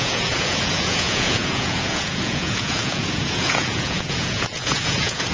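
Steady rushing noise of falling water from a waterfall, even and unbroken.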